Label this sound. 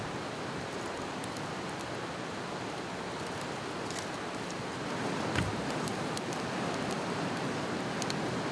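river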